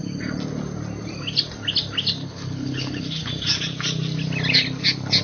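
Sooty-headed bulbuls calling: many short, sharp chirps that grow thicker and louder toward the end, over a steady low hum.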